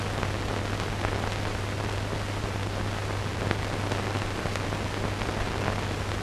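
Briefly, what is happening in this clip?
Steady rain falling, an even hiss with a few faint ticks of drops and a low hum underneath.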